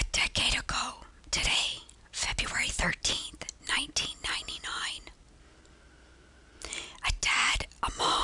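Whispering voice in short, breathy phrases, with a pause of about a second and a half past the middle.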